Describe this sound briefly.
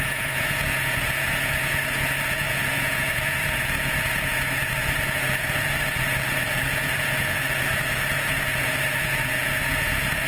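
Helicopter in flight: the steady drone of its engine and rotors, holding an even pitch and level throughout.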